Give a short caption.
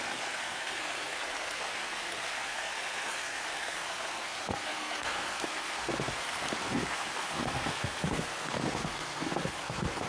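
Snowstorm precipitation falling on the forest: a steady hiss with dense, irregular ticks and pattering.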